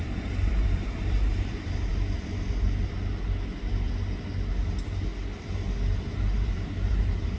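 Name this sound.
train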